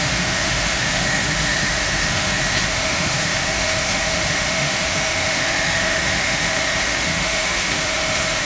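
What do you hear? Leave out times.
Portable electric pressure washer motor running with a steady hum, over tap water pouring into a plastic bucket that feeds its suction hose.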